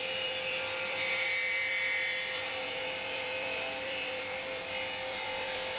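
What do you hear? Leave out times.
Table saw ripping a walnut block into 20 mm square pen blanks. A steady motor hum runs first.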